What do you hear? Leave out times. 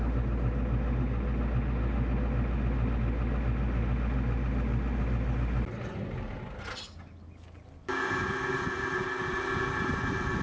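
Pickup truck running, heard inside the cab as a deep steady drone.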